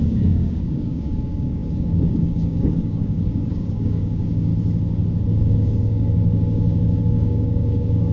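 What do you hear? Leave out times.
Diesel railcar running, heard from inside the carriage.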